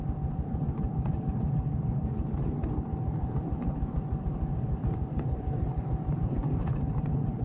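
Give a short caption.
Miniature railway train running along the track, heard from the front of the train: a steady rumble of wheels on rail with rapid clicking and a faint steady whine.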